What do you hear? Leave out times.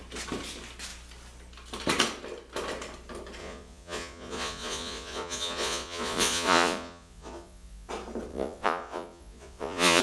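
Bar clamps being slid, set and tightened on a bent plywood lamination.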